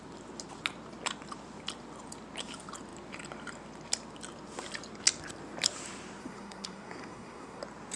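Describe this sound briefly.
A person chewing bubble gum: irregular wet clicks and smacks from the mouth.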